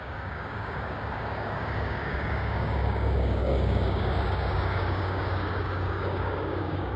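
Turboprop aircraft climbing out after takeoff: a steady engine and propeller rumble that swells to its loudest about halfway through, then eases slightly.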